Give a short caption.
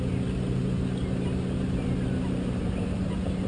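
Motorboat engine running steadily, a low even hum with no change in speed.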